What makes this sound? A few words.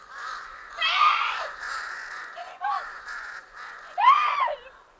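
crow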